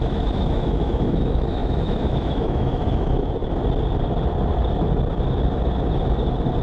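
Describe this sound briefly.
Belgrano Norte commuter train running at speed, heard from a coach window: a steady rumble of wheels on the rails and the rush of passing air.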